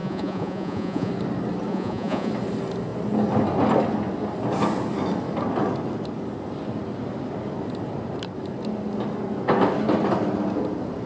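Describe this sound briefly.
Diesel engine of a Sumitomo SC500 crawler crane running steadily.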